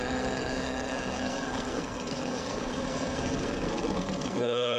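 Talaria XXX electric dirt bike's motor whining steadily under way, over road and wind noise. About 4.4 s in, a loud steady tone sounds for about a second.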